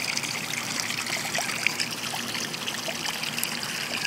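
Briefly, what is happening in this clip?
Swimming-pool water trickling and lapping close to the microphone, a steady hiss with small scattered ticks as the phone moves in and out of the surface.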